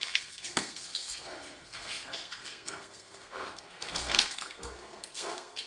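German Shepherd walking across a hardwood floor carrying a heavy newspaper in a plastic wrapper: irregular clicks and knocks of claws and steps, with rustling of the bagged paper. The loudest rustle comes about four seconds in.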